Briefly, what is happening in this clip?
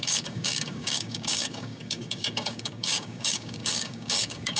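Hand ratchet wrench clicking in quick runs with short pauses while the bolts holding an evap canister under a Jeep are loosened.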